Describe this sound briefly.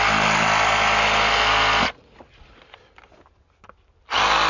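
Reciprocating saw running with its edge held against wooden formwork, vibrating fresh concrete to settle it in place of a concrete vibrator.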